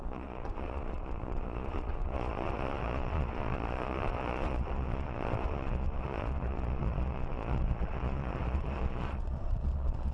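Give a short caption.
Wind buffeting the microphone, a continuous rumbling rush that rises and eases.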